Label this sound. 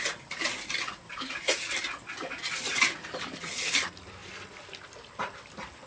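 trowel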